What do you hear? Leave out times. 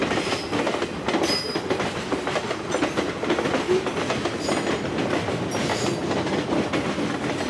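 Freight train rolling past, its cars' wheels clicking over the rail joints in a steady, continuous rumble.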